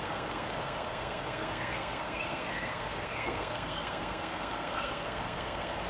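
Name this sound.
diesel locomotive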